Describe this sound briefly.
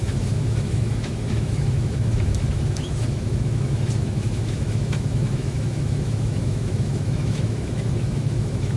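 Steady low rumble in the cabin of an Airbus A330-300 rolling out on the runway after touchdown, with spoilers and flaps deployed: the engines and the landing gear running over the runway. Faint clicks and rattles come from the cabin.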